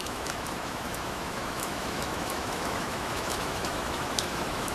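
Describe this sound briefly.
Recorded rain: an even hiss with scattered sharper drop ticks.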